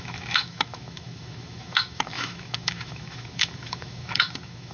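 About five short, sharp clicks at irregular intervals, from buttons being pressed on a Lego Mindstorms EV3 brick while stepping through its menus, over a faint steady hum.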